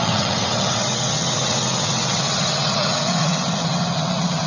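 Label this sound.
tractor engine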